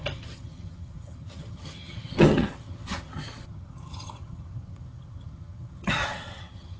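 A person settling into a seat in a small room, with a thump about two and a half seconds in, then faint sipping from a mug and a second, softer rush of noise about six seconds in, over a low steady room hum.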